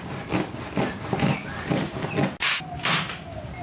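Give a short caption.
Scissors snipping through carpet in a quick run of short cuts.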